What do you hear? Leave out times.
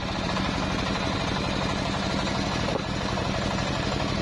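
Homemade circular sawmill running, its engine-driven circular blade ripping through sengon (albizia) timber, a loud steady mechanical din.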